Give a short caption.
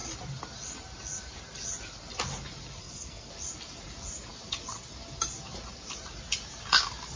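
A metal spoon clinking and scraping against a ceramic bowl of salt and pepper as seasoning is spooned onto fried sparrow.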